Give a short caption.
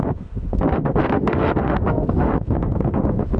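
Wind buffeting the camera's microphone.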